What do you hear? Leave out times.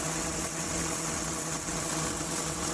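Combine harvester's engine running steadily at working speed while its unloading auger pours shelled corn kernels into a truck bed, with an even hiss over the engine.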